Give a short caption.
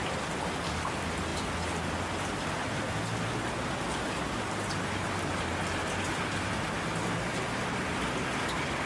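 Steady rain.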